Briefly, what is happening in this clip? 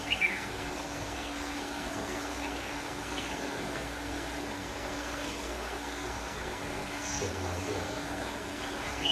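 Red-whiskered bulbul calls.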